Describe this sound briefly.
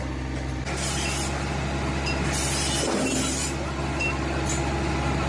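Workshop sounds.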